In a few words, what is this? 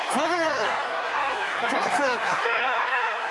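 crowd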